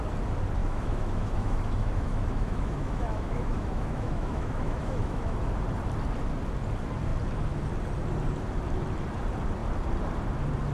Atl peace park, Collier Rd NW, Atlanta, GA, USA - Footbridge Over Tanyard Creek
Captured from a narrow footbridge over the Tanyard Creek which connects the Northside Beltline trail to the Atlanta Peace Park. Some people pass by, and you can hear the urban creek slowly trickling. Noise from Collier Road spills into the adjacent greenspace. The mics were taped to the metal railing on the left side. A low cut was administered in post.
[Tascam Dr-100mkiii & Primo Clippy EM-272]